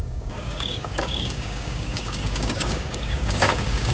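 Outdoor farmyard ambience: a steady background hiss over a low rumble, with a couple of short bird chirps about a second in.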